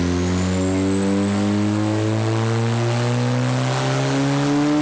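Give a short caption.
Turbocharged SR20DET four-cylinder making a dyno pull.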